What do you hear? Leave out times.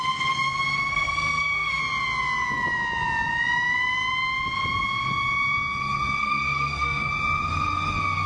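Fire trucks responding with sirens and an air horn.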